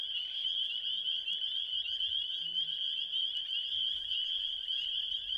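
A dense chorus of many frogs calling at once: a steady, high-pitched wall of overlapping calls, so loud it almost hurts the ears.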